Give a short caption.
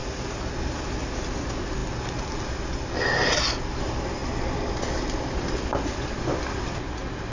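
Beef sizzling on a yakiniku grill over open flame.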